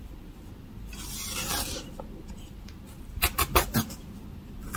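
Yarn being drawn through crocheted fabric with a needle while sewing a seam: a faint rustling swish about a second in, a quick run of scratchy ticks a little past the middle, and another swish near the end.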